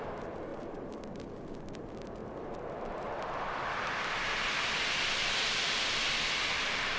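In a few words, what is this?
noise sweep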